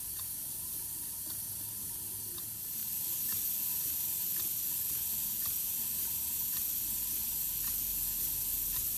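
Stuart Turner Victoria model single-cylinder horizontal mill engine running, giving a soft steady hiss that grows louder about two and a half seconds in, with a faint regular tick about once a second.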